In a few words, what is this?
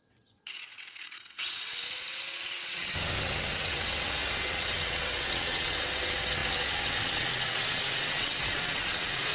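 angle grinder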